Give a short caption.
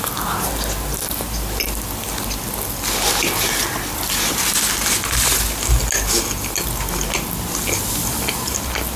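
Close-miked chewing of a soft-bun burger, with many short wet clicks and smacks of the mouth.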